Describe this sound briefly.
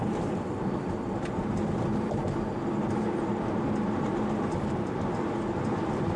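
Tyre and road noise heard inside a Tesla electric car's cabin, steady and rising a little as the car speeds up on the highway.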